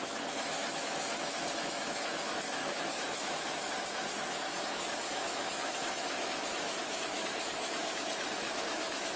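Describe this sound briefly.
Wire nail making machine running at speed: a fast, steady mechanical clatter as it draws wire off the coil and cuts and heads nails.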